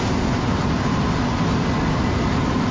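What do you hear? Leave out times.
John Deere S780 combine running while shelling corn: a dense, even rumble of engine and machinery with a faint steady hum over it.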